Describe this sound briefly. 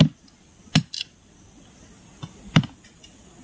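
A large knife striking wood: about a dozen sharp, irregular chops, several in quick pairs.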